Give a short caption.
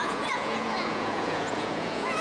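Young children's high voices calling and chattering as they play.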